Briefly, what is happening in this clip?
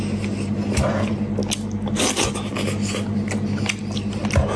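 Close-up eating sounds: biting, chewing and sucking at meat from a spicy braised head, with wet tearing as pieces are pulled off by hand. A steady low hum runs underneath.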